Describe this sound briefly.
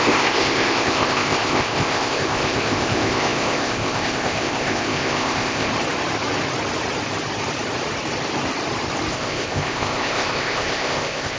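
Heavy rain pouring down in a steady, dense hiss.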